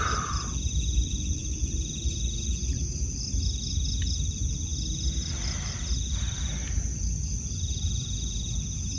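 Night-time crickets trilling steadily in a high, pulsing chorus over a low background rumble, with a couple of soft rustles, one right at the start and one about five and a half seconds in.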